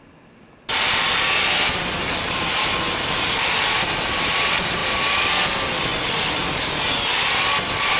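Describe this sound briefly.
An angle grinder polishing stainless steel sheet: a steady rasping hiss with a faint wavering whine.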